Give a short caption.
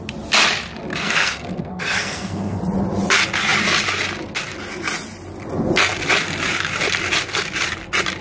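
Handfuls of clay pebbles scooped out of a bucket and dropped into a plastic strawberry tower pot: rattling, scraping bursts with many sharp clicks of pebbles against each other and the plastic.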